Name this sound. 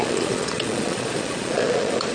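breathing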